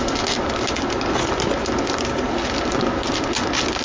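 Clear plastic bag crinkling and rustling as it is handled: an irregular run of small crackles and clicks.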